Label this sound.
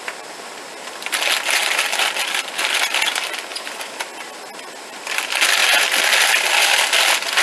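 plastic bag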